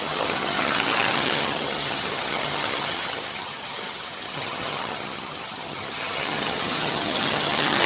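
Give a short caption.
Ocean surf washing onto a sandy beach.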